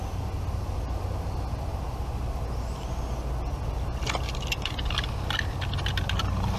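The plastic reel of a toy Rocket Fishing Rod clicking and rattling in a quick, irregular run about halfway through, as a small fish is reeled up out of the water. A steady low rumble sits underneath throughout.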